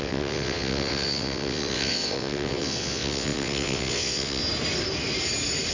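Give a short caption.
Freight cars of a manifest train rolling past close by: a steady rumble of steel wheels on rail.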